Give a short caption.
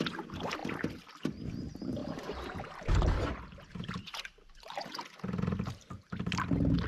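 Canoe paddling: irregular paddle strokes splashing and dripping in the water.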